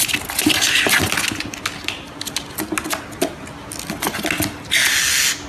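A bird scrabbling about in a cardboard box: its claws scratch and tap on the cardboard in a flurry of clicks, with a short rushing flutter about four and a half seconds in.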